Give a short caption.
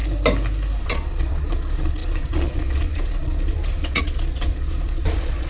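A metal spoon stirring and clinking against an aluminium pot as fried rui fish pieces are set into thick curry gravy, with scattered sharp clicks over the gravy's faint sizzle and a steady low hum.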